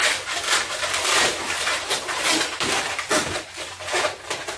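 Latex modelling balloons squeaking and rubbing in the hands as they are twisted into bubbles and pinch twists, in an irregular run of short squeaks.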